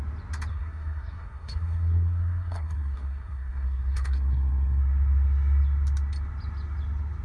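Crane engine running in the cab with a low rumble that swells louder twice, about one and a half seconds in and again from three and a half to six seconds in. Several short sharp clicks from the monitor's push-buttons being pressed.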